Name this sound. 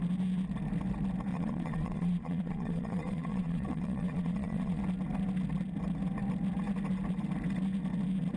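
rally car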